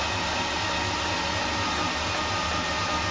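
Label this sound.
engine cranking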